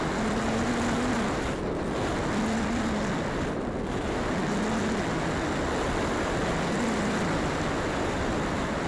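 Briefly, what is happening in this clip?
Jodel airplane's engine and propeller running in flight, heard through an onboard camera as a loud steady rush of wind and propeller noise. A low engine hum under the rush keeps rising and falling slightly in pitch.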